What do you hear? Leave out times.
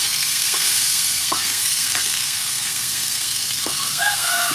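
Mantis shrimp sizzling steadily in hot oil in a metal wok while a wooden spatula stirs them, with a few short scrapes and taps against the pan.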